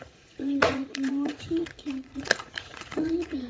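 A girl's voice humming or singing a few short, level notes without words, starting about three-quarters of half a second in, with a few light clicks and crinkles from handling the candy-kit packaging.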